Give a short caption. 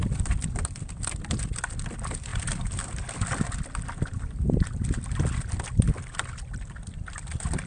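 Wind buffeting the microphone in an uneven low rumble, with scattered light clicks and rattles from a metal-screen fish trap being handled in a wooden canoe.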